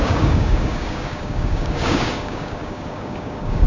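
Sea waves surging with wind, swelling louder twice, about two seconds apart.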